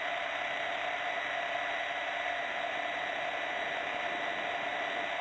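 Hurricane 550 R/C helicopter heard from its own onboard camera: a steady mechanical whine from its drive, at a constant pitch, over a loud rushing noise from the rotors.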